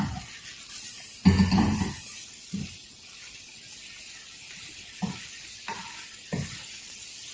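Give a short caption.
Shrimp frying in garlic butter in a nonstick pan over low heat with a steady sizzle. A wooden spatula stirs them, scraping and knocking against the pan in several short strokes.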